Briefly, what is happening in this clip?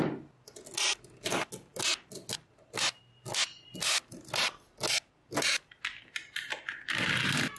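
Small magnetic balls clicking and snapping together and rattling on a tabletop as hands join and press grids of balls into sheets. The clicks come in rapid clusters broken by short pauses.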